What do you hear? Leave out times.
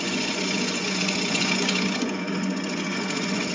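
Wood lathe motor running with a steady hum.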